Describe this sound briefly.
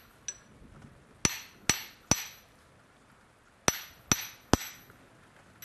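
A steel hammer striking metal.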